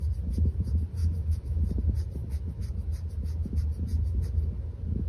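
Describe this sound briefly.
Domestic cat purring in a low, continuous rumble, a sign of contentment as it is rubbed.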